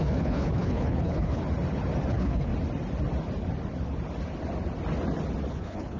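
Long crash and rumble of a steel container gantry crane collapsing, loudest in the first few seconds and slowly dying away, with wind buffeting the microphone.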